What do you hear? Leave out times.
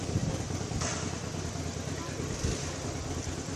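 A motor vehicle engine idling with a steady low hum, under the murmur of a crowd, with a few brief knocks.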